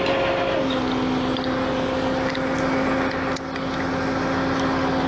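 Tow truck's engine running with its hydraulic pump engaged, giving a steady whine whose pitch shifts slightly about half a second in, with a few light metallic clicks from the winch gear.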